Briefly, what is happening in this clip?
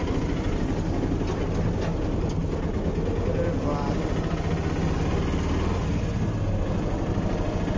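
Auto-rickshaw engine running steadily as the three-wheeler drives along, heard from inside its open passenger cabin.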